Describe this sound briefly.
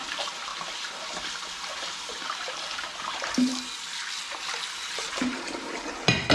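Kitchen tap running into the sink while a stoneware bowl is scrubbed with a sponge under the stream, with a couple of short squeaks.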